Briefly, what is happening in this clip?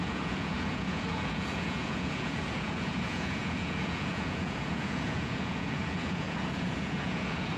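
Freight train of covered hopper cars rolling past: a steady, even rumble of steel wheels on rail.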